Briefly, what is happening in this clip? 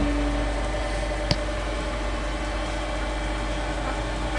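Hydraulic press running with a steady hum while crushing a padlock.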